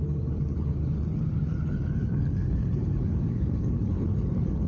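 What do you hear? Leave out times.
Airbus A330's jet engines heard from inside the cabin during take-off.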